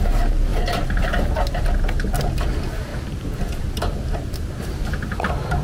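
Irregular light clicks and rustling of hands handling wires and plastic connectors inside a furnace cabinet, over a low steady background hum.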